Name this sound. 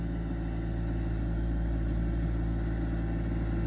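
tractor engine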